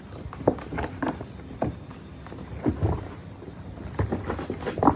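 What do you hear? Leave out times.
Kittens scuffling on a corrugated-cardboard cat scratcher.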